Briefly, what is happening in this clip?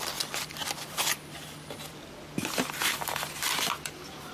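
Small plastic parts and packaging handled by hand: scattered clicks and short crinkling rustles in several clusters, over a faint steady low hum.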